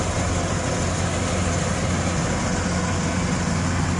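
Kubota DC-108X combine harvester running steadily under load as it cuts and threshes rice: a constant low engine drone with an even rush of machinery noise over it.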